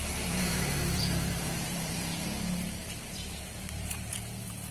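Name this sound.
stick on glass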